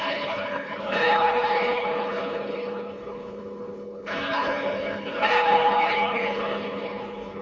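A deep bell struck four times, in two pairs about a second apart, each stroke ringing on and dying away slowly over a steady low hum.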